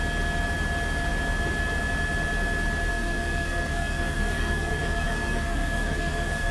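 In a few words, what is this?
electrical hum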